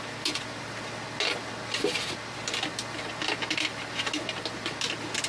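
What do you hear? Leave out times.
Handling of a 3D-printed plastic lampshade and its fittings on a table.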